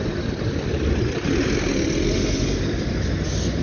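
Mercedes-Benz OH 1621 city bus driving past at close range: diesel engine rumble and tyre noise over surrounding bus traffic, with two brief hisses, one about halfway and one near the end.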